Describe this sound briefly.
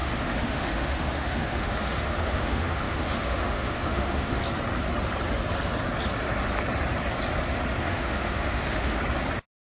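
Water running and splashing down a small cascade over stacked limestone ledges.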